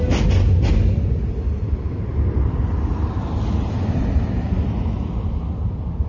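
A few clacks of freight car wheels over rail joints at the start, as the train moves away. Then a car drives past, its tyre and engine noise swelling and fading around the middle, over a steady low wind rumble on the microphone.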